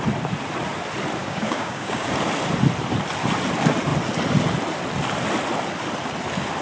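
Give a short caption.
Wind buffeting the microphone over small lake waves washing in the shallows, a steady rushing noise with small uneven swells.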